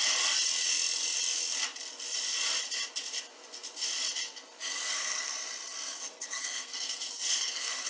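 Cherry spindle spinning on a wood lathe while a hand-held duplicator tool's cutter shaves it, a loud steady cutting hiss. From about one and a half seconds in, the cut breaks off and resumes several times.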